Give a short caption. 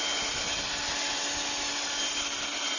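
Bosch UniversalGardenTidy 3000 electric leaf blower-vacuum running in blower mode: a steady motor whine over a rush of air as it blows wet leaves across wet stone paving.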